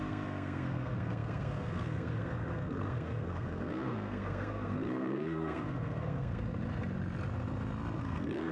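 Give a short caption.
Motocross dirt bike engine being ridden hard, its pitch rising and falling again and again as the rider opens and closes the throttle and shifts gears.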